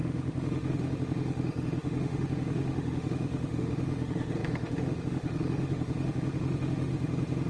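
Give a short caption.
Motorcycle engine running while riding, heard from on the bike.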